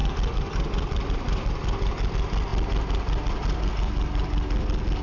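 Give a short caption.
John Deere Model D's two-cylinder engine running as the tractor drives slowly, with a steady, even pulsing beat.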